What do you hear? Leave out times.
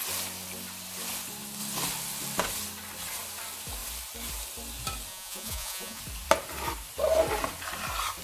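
Vegetable and paneer filling sizzling in a frying pan while a slotted steel spatula stirs it, scraping and knocking against the pan now and then.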